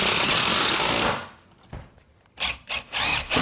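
Cordless impact driver driving pancake screws through a metal Z closure into a standing seam roof panel. One run of about a second and a half, a pause, a few short blips, then another run near the end.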